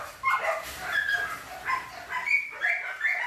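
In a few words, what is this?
dog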